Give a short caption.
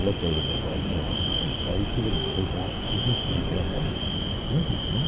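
Crickets chirping in a steady, high, slightly pulsing trill, over a low rumble.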